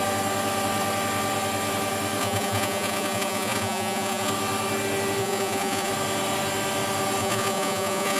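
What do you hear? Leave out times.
Weinig four-sided planer running, its cutterhead spindle motors giving a loud, steady hum and whine of several tones at once.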